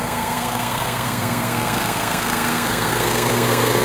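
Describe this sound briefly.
Briggs & Stratton engine of a remote-controlled rubber-tracked mower running steadily while the machine drives down a dirt slope. It grows louder as the mower approaches.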